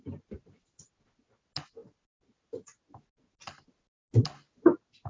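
Scattered computer mouse clicks and light knocks at a desk, irregular and fairly faint, the loudest a pair about four and a half seconds in.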